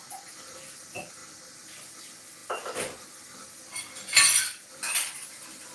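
Plates and cutlery clattering while dishes are washed up: a light knock about a second in, then three short bursts of clatter in the second half, the loudest about four seconds in.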